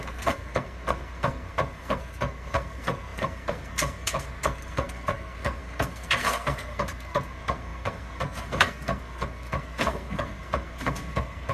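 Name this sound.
garbage truck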